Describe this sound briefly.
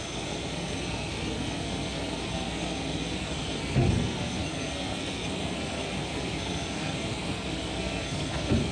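Steady drone of woodworking shop machinery and dust collection, with a thin high whine held over it. Three short knocks sound through it.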